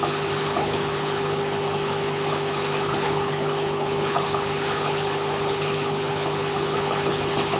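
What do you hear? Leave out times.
Aquarium filter pump running: a steady hum with water trickling.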